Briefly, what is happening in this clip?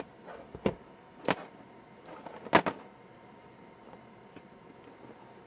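Handling noise: irregular clicks, taps and short rustling bursts.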